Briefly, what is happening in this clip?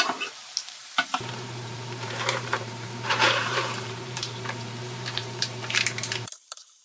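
Garlic cloves and sliced green chili sizzling in oil in a frying pan, with a wooden spoon stirring and knocking against the pan.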